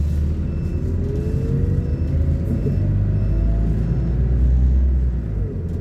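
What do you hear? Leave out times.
Inside a moving MAZ-226 diesel bus: the engine and drivetrain run with a low rumble that swells and eases.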